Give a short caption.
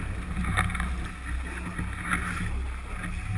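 Wind rumbling on the action camera's microphone while snowboarding down a groomed slope, with a few brief scrapes of the board on the packed snow.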